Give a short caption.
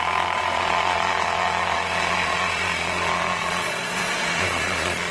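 Corded electric jigsaw running steadily as it cuts a circular hole in plywood.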